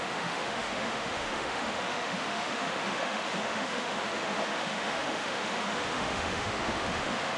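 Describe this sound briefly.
Steady rush of a shallow creek's current flowing over rocks, with a few low rumbles underneath.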